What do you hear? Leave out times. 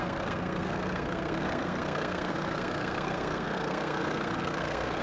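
Racing lawn mower engine running hard at racing speed, loud and steady, as heard from the driver's helmet camera.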